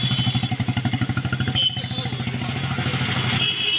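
Single-cylinder motorcycle engine running steadily at idle, with a rapid, even beat.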